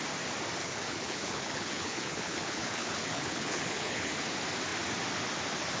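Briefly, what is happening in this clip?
Stream water rushing over a rocky cascade close by.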